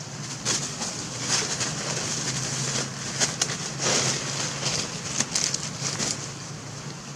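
Irregular crackling and rustling in quick bursts as a young pig-tailed macaque eats fruit among dry leaves, louder in the middle and fading near the end.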